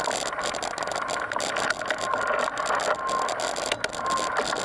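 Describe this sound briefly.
Mountain bike riding over a dirt trail as picked up by a mounted action camera.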